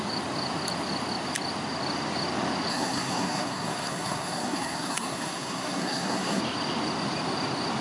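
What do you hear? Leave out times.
An insect trilling steadily on one high pitch, in a rapid run of even pulses, over a soft outdoor hiss.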